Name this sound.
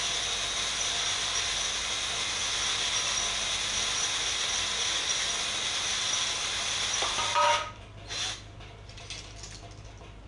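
cylinder hone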